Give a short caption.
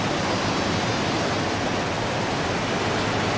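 The steady rushing noise of Victoria Falls, the Zambezi River pouring over the cliff into its gorge, heard close to the falls.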